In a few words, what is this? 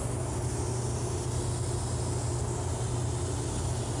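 spray gun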